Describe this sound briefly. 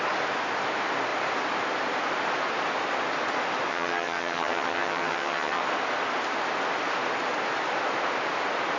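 Steady rain falling: an even, unbroken hiss of drops with no let-up.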